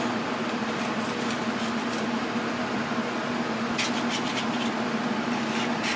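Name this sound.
paint scraping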